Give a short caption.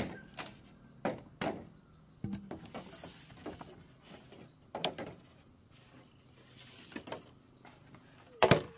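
A billhook knife chopping and splitting green bamboo poles.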